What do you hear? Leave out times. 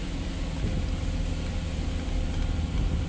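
Truck engine running steadily on the move, a continuous low drone with a steady hum above it.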